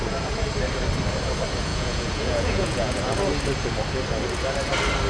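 Indistinct, overlapping voices of a tightly packed crowd of reporters, over a steady low rumble.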